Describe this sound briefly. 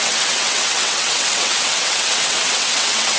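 Waterfall pouring, a loud, steady rush of falling water.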